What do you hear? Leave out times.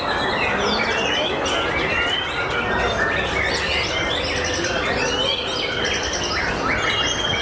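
White-rumped shama (murai batu) singing: a dense, unbroken stream of whistles, chirps and trills, with other birds' songs overlapping it.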